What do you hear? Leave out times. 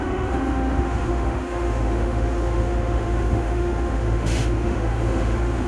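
Heavy diesel earthmoving machinery, an excavator working with a dump truck, running steadily, with a few sharp knocks.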